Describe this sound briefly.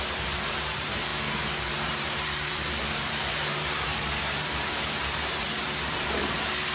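DOFF superheated-steam cleaning lance spraying a soot-covered wall: a loud, continuous hiss, with a steady low machine hum underneath.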